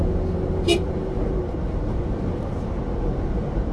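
Steady low road and engine noise of a vehicle driving on a paved road, with a short sharp high-pitched sound about a second in.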